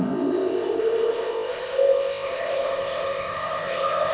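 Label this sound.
warning siren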